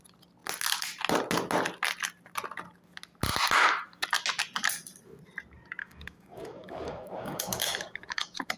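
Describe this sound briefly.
Foil wrappers on Kinder Joy surprise eggs being torn and peeled off by hand, crinkling in irregular bursts with pauses in between.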